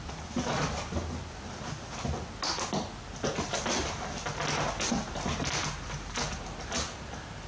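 Kittens' claws scratching and catching on woven armchair upholstery as they scramble over the armrest: a run of short, irregular scratchy sounds, busiest in the second half.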